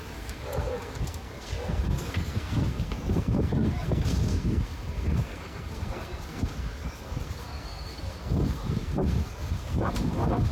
Soundscapes > Nature
AMBPark ambience park day DOI FCS2
an afternoon in the park